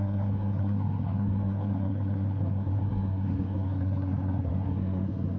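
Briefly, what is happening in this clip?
2001 Harley-Davidson Road King's Twin Cam 88 V-twin engine running at a steady, even note.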